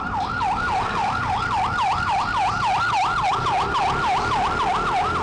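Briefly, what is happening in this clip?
Emergency vehicle siren on a fast yelp setting.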